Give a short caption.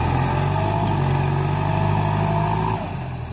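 Kubota M5000SU tractor's diesel engine running under load as it pulls a disc plough through the soil, its note rising and falling.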